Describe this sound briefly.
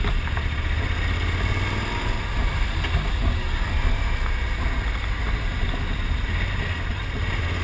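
Motorcycle riding under way, its engine note rising and falling, under heavy wind rumble on the bike-mounted camera's microphone.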